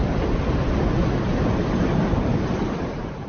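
Ocean surf: waves washing in as a steady rush of noise, fading out near the end.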